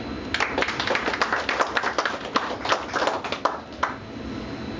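Audience applauding with hand claps. It starts about half a second in and dies away about four seconds in.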